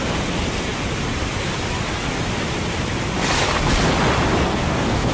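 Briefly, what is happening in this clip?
Heavy rain pouring steadily with thunder rumbling low underneath.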